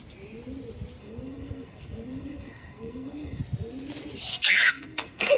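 Muffled, closed-mouth hums about twice a second from a person holding water in the mouth while being tickled and trying not to laugh, then a sudden loud sputter about four and a half seconds in, and a shorter one near the end, as the laughter breaks out.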